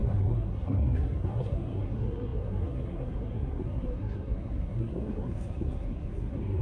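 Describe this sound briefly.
Steady running rumble inside the car of an MTR Tuen Ma Line "Ikk-train" travelling between stations.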